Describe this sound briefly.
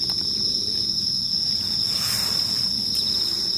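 Insects trilling steadily in one continuous high-pitched chorus, with a few faint scattered clicks.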